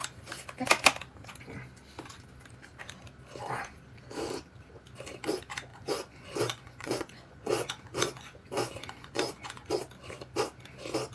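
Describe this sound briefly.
Spoon and bowl clinking and scraping during a meal, with chewing.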